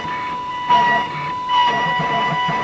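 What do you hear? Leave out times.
Roland desktop milling machine milling a copper-clad PCB: a steady mechanical whine from its motors and spindle, shifting slightly in pitch and rising briefly in loudness a few times as the cutting head moves between tracks.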